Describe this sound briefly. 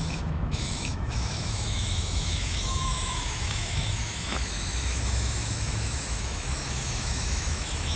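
Aerosol spray paint can spraying in long hisses, broken by several short pauses, over a low steady rumble.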